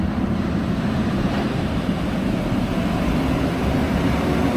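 Steady, unbroken running noise of a moving vehicle: a low engine hum mixed with road rumble.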